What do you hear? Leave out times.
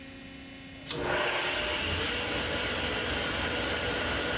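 Powermatic 50 6-inch straight-knife jointer: a sharp click.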